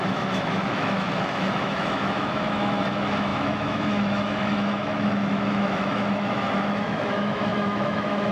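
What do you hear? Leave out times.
Claas Jaguar 890 self-propelled forage harvester chopping grass, its engine and chopper running with a steady drone, with a New Holland tractor pulling the silage trailer alongside.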